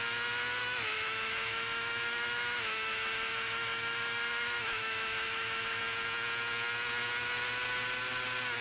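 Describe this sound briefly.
Honda CBR600RR's inline-four engine at high revs, heard from the bike itself on track.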